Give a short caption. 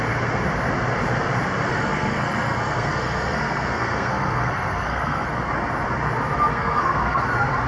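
Steady distant engine rumble, even in level throughout.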